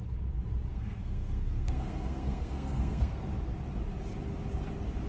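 Steady low rumble inside the cabin of a Renault Kwid on the road: the freshly overhauled three-cylinder petrol engine under light throttle, mixed with tyre and road noise. It is running smoothly with no knocks or abnormal noises, which the mechanic takes as a sign of a good overhaul.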